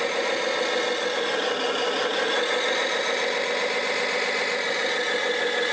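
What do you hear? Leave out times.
Engine sound of a radio-controlled Liebherr PR 741 crawler dozer model, running steadily.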